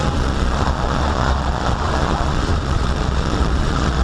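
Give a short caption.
Steady rush of wind buffeting the microphone of a moving vehicle, with road and running noise underneath and no distinct engine note.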